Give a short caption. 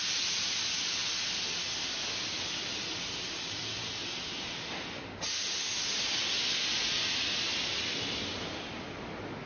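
Air suspension letting out compressed air as the car lowers.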